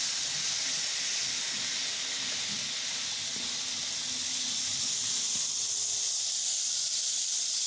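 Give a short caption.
TT-scale model train, a Tillig Vectron locomotive hauling Hornby TT120 Mk3 coaches, running on a layout.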